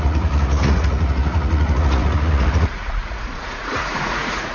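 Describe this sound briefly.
Waves washing onto a beach.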